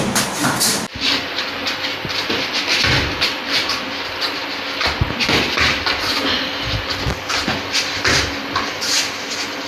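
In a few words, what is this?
kick pad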